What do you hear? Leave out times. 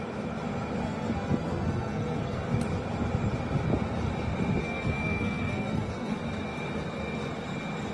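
Manual metal lathe running: a steady mechanical din with thin high whining tones over it.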